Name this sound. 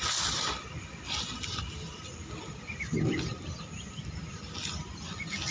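rustling grass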